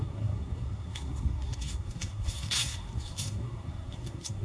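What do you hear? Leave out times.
A rooster scratching and pecking in dry leaf litter: a scatter of short, dry crackles and rustles.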